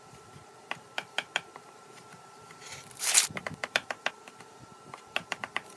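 Chef's knife slicing through smoked sausage onto a wooden butcher-block counter: quick runs of sharp clicks as the blade meets the wood, with a short louder swish a little after two and a half seconds in.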